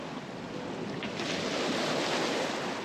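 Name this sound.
sea waves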